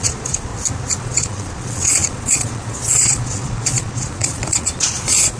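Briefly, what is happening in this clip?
Irregular sharp clicks and clinks of hard objects knocking together, coming in clusters, over a steady low hum.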